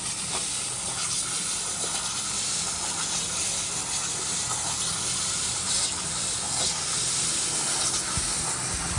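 Garden hose spray nozzle jetting water into a plastic kiddie pool: a steady hiss of spray and splashing water, with a few louder low bumps near the end.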